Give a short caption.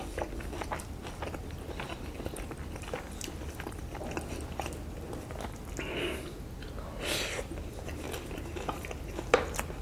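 Close-miked chewing of instant fried noodles and fried tofu: soft, wet mouth clicks at irregular intervals over a low steady hum.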